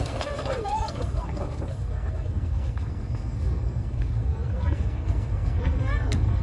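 Children's voices and calls, with high, bending calls near the end, over a steady low rumble.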